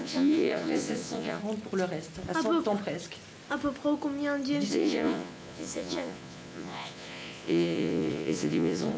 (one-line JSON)
{"title": "Randonnai, France - Etoile du Perche maison forestière", "date": "2014-02-13 15:45:00", "description": "Discussion sur la maison forestière de l'étoile du Perche, Zoom H6", "latitude": "48.62", "longitude": "0.65", "altitude": "302", "timezone": "Europe/Paris"}